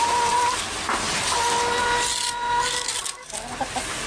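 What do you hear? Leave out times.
A chicken calling in two drawn-out, steady notes.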